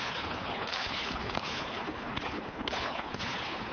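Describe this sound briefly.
Professional aerial fireworks display: shells bursting in quick succession, a dense, continuous run of bangs and reports that overlap one another with hardly a pause.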